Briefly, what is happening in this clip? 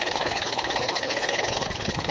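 Single-cylinder live-steam model traction engine (Maxitrak 1-inch scale Case 80 hp) running under load as it hauls a seated man on a trolley, with a steady, fast-merging steam exhaust and hiss.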